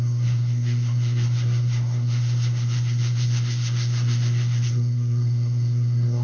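An alcohol-soaked napkin rubbing at the glued front edge of a wig to loosen the glue, in quick repeated strokes that stop about five seconds in. A steady low hum runs underneath.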